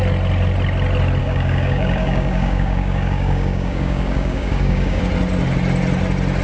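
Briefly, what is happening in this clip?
Chevrolet Corvette V8 engines running in a parking garage.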